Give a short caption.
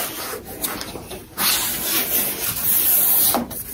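Rubber roof-rail weatherstrip for a 1969 Dodge Charger being squeezed by hand into its channel: faint, irregular rubbing and scuffing with a few soft knocks.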